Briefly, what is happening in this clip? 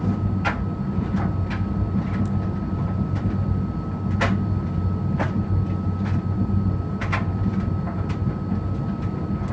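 Electrolux front-loading washing machine running a cotton wash.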